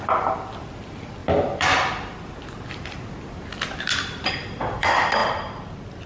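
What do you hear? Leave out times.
A metal fork tapping and scraping in a ceramic bowl as banana is mashed, with a few sharper knocks as eggs are cracked.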